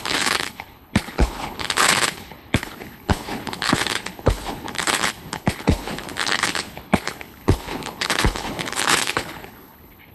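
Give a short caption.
Brothers "Daffodil" 16-shot, 200-gram firework cake firing.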